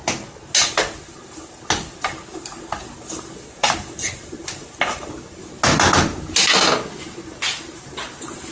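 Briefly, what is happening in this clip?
Wooden spoon stirring cabbage in a small cooking pot.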